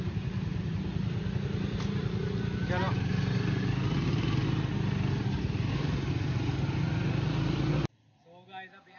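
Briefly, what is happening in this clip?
Motorcycle engine running steadily while riding along a street.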